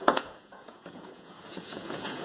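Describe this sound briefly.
Scratchy rubbing and handling noises of marker and paper.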